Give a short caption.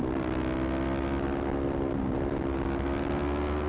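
Yamaha MT-15's single-cylinder engine through an aftermarket Akrapovic exhaust, pulling steadily in fourth gear at highway speed.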